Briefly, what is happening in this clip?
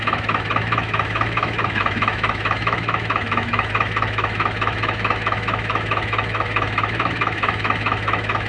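Farm tractor's diesel engine idling steadily close by.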